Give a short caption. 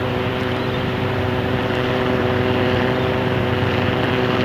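Propeller aircraft flying over.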